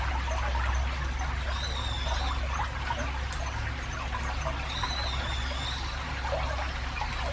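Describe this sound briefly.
Shallow stream trickling between concrete channel walls over a steady low rumble of traffic from a busy road bridge nearby.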